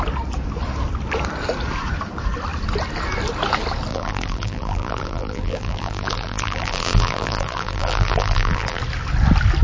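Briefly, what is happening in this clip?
Wind rumbling on the microphone over small waves lapping against shore rocks.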